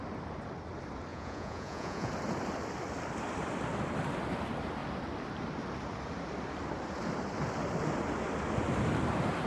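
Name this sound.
ocean waves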